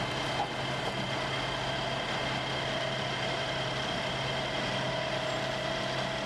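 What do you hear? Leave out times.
Pile-boring drilling rig's engine and hydraulic drive running steadily with a constant whine as its bucket auger turns in the soil.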